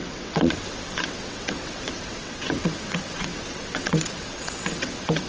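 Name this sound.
birds pecking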